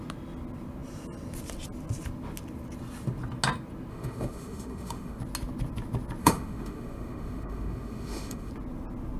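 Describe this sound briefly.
Steady hum of a small solder fume extractor fan running, with a few sharp clicks and clinks from handling the soldering iron and circuit board.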